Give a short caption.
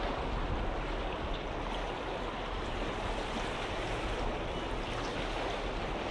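Small sea waves washing and splashing against shoreline rocks, a steady rushing wash with no pauses.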